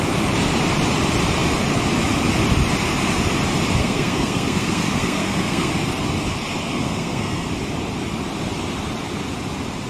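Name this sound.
ambience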